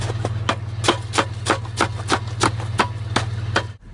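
Footsteps crunching on packed snow, about three steps a second, over the steady low hum of the truck's idling engine.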